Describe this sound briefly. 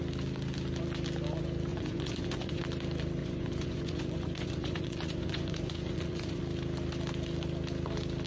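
A burning building's fire crackling and popping with many sharp irregular snaps, over the steady hum of a running engine.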